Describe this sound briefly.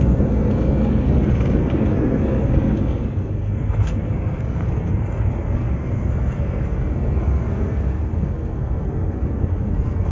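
Daihatsu Zebra Espass on the move: steady engine and road noise.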